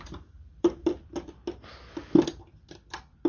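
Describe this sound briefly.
Chrome steel crow's foot wrenches clinking against each other as they are lifted from and set back in their holder in a tool-cart drawer: a string of irregular light metallic clicks and clinks.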